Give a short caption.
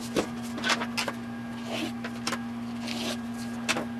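Scissors snipping through thin water-soluble stabilizer film, with the clear plastic sheets crinkling as they are handled: a scatter of faint clicks and rustles over a steady low hum.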